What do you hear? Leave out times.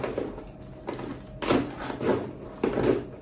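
A cardboard gift box being slit open with a key and its flaps pulled apart: a string of irregular scrapes, rips and rustles.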